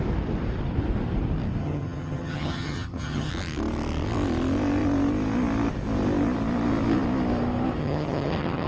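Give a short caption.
Motocross bike engine heard from the bike itself while it is ridden around a dirt track, the revs climbing and falling off again and again as the rider accelerates, shifts and backs off for jumps and corners.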